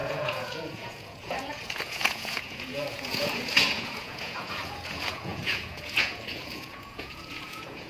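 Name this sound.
rooster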